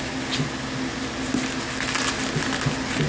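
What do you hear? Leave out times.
Woven plastic sack and bubble wrap being pulled and torn open by hand: a run of short, irregular crinkling and scratchy rustles, with a steady low hum underneath.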